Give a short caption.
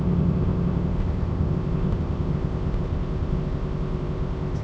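Steady drone of a Peterbilt 579 semi truck's diesel engine and road noise, heard from inside the cab while driving, with an even low hum that holds the same pitch throughout.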